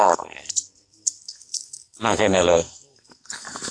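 A man's voice calling out twice, each a short drawn-out call with a wavering pitch, with faint scattered clicks in between.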